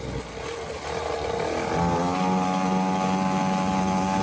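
Small 50cc two-stroke mini pit bike engine running. About two seconds in it picks up to a louder, steady, higher note that slowly climbs in pitch.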